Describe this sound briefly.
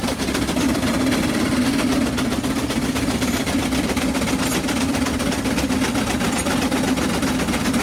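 Steam traction engine pulling a 12-bottom plow: its exhaust chuffs in a rapid, steady rhythm under heavy load.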